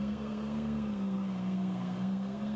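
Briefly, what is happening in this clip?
Pro Stock pulling tractor's turbocharged diesel engine running flat out under load as it drags a weight-transfer sled.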